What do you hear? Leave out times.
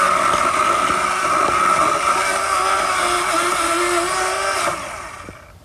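DeWalt cordless electric chainsaw running and cutting through wooden pallet boards, a steady motor-and-chain whine.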